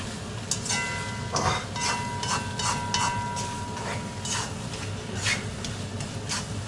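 Food sizzling as it fries in a cast-iron kazan, with a spatula stirring it and scraping and knocking against the pot. A faint ringing tone lasts a few seconds after a knock about half a second in.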